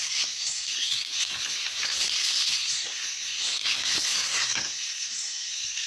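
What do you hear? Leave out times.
Forest ambience dominated by a steady, high-pitched insect drone.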